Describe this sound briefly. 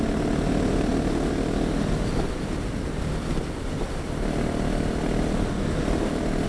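KTM 690 supermoto's single-cylinder engine running steadily at cruising speed, mixed with wind rushing over the microphone.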